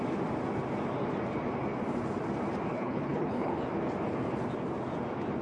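Steady rumbling noise of a metro train running at speed, with a few faint clicks.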